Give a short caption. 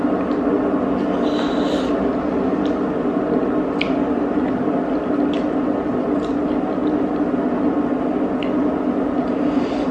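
Wet eating sounds of noodle soup being chewed and slurped, with a few short clicks of wooden chopsticks against the ceramic bowl, over a steady low hum.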